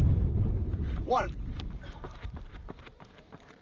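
Wind rumbling on the microphone, loud at first and dying away over the first two or three seconds, followed by faint scattered clicks.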